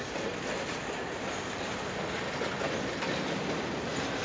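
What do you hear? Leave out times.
Freight cars rolling past: a steady rumble and clatter of steel wheels over the rails.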